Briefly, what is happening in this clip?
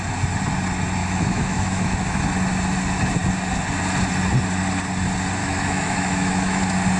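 Kubota DC70G rice combine harvester running under load as it cuts and threshes rice.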